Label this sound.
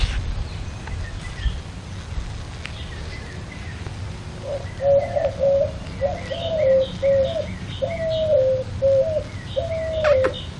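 bird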